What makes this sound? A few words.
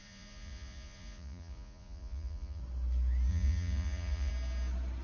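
mobile phone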